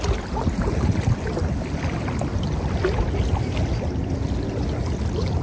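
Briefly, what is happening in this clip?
Small waves lapping and washing onto a sandy lakeshore: a soft, steady wash with faint little splashes.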